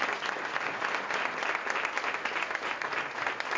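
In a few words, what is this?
applause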